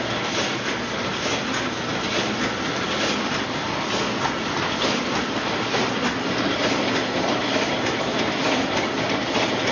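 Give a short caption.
Heidelberg printing press running.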